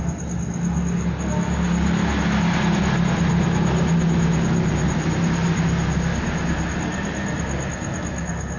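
A steady low hum, loudest through the middle, with a high, rapidly pulsing insect-like trill running over it.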